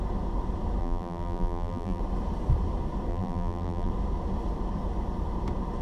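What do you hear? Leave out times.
Steady low rumble of a car's engine and tyres heard from inside the cabin while driving in slow traffic.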